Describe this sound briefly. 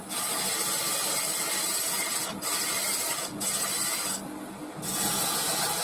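Turning tool cutting the outside of a spinning mulberry bowl blank on a wood lathe: a steady cutting hiss of wood being sheared, broken by several short pauses, one of them longer, as the tool comes off the wood. In those gaps the lathe's steady motor hum is heard.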